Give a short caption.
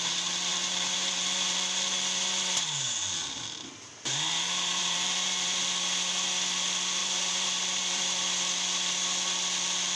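Electric blender motor blending a mango, milk and ice-cream milkshake.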